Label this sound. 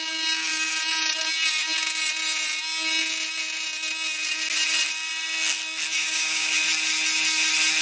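rotary tool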